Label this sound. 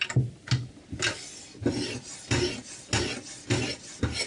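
knife sharpener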